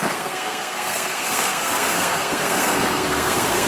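A UAZ off-road vehicle's engine pulling under load as it crawls through a muddy rut close past the microphone. It grows louder toward the end as it draws alongside.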